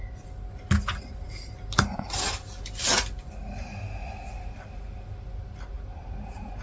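Light handling noises of wooden confectionery tools: a few short taps and scrapes between about a half and three seconds in, then faint room quiet.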